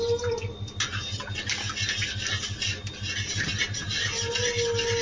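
A metal spatula knocks twice against a metal kadai, then scrapes and stirs through curry gravy that has just had water added. Under it run a steady hiss and a low pulsing hum.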